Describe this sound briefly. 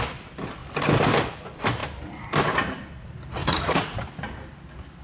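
Irregular metallic clinks, clicks and knocks of hand tools on car exhaust hardware: sockets and wrenches knocking against metal as fittings are worked on.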